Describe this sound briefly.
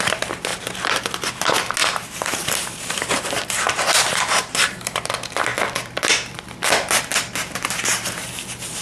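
A stack of US dollar bills being handled and flipped through, the paper crinkling and rustling with many crisp snaps.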